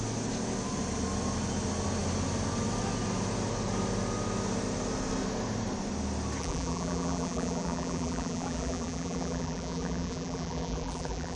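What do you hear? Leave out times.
Cabin noise of a Nova Bus LFS articulated city bus under way: a steady engine drone with road noise.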